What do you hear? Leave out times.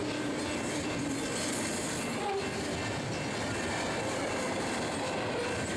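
Double-stack container well cars of a freight train rolling past, steel wheels on rail: a steady loud rumble and clatter, with a faint thin high ring over it.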